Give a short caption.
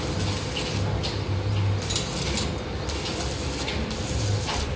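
Electric arc welding on stainless steel tubing: the arc hisses and crackles in short bursts, starting and stopping several times, over a steady low hum.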